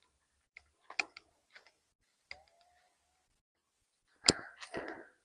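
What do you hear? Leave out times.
Irregular footsteps crunching on dry leaf litter and stones along a hillside path, uneven in spacing and loudness.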